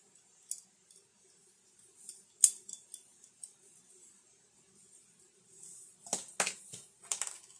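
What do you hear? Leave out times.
Scattered clicks and metallic clinks of a microphone-arm adapter's bolt and knob being worked loose by hand, with small metal parts knocking together.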